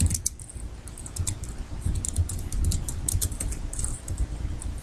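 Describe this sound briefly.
Typing on a computer keyboard: a rapid run of keystroke clicks, with a few short pauses.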